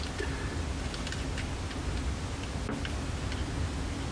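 A few faint clicks and taps from a plastic model-kit fuselage being handled and turned over in the hands, the sharpest about two and a half seconds in, over low room hum.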